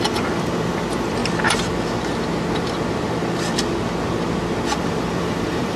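Small clicks and taps of a resistor's wire lead and fingertips against a tube socket and metal chassis, with one sharper click about a second in, over a steady background hum.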